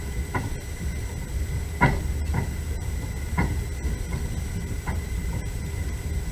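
Passenger train carriage running, heard from inside: a steady low rumble with about six sharp knocks and rattles at uneven intervals, the loudest about two seconds in.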